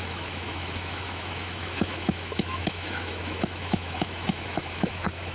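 A knife chopping on a wooden board: eleven sharp knocks at about three a second, a run of four and then, after a short pause, a run of seven.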